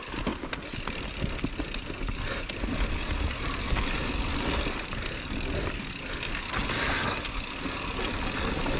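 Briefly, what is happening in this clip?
Mountain bike descending a steep dirt trail: tyres running over loam, with the chain and frame rattling and clicking over bumps.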